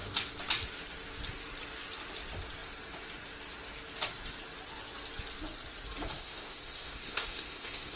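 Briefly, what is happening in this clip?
Water from a garden hose spraying and splashing over a motorcycle, a steady hiss with a few brief louder spatters.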